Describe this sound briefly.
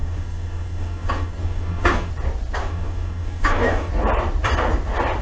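A hand roller sheet-metal bender being handled on the edge of a steel sheet: a string of irregular metal clicks and knocks, each ringing briefly, over a steady low hum.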